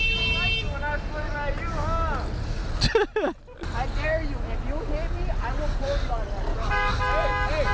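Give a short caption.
A vehicle horn honking repeatedly in traffic.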